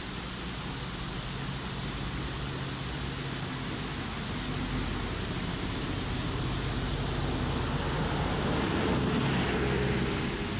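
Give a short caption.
Water of a small stream spilling over a low rock step with a steady rush.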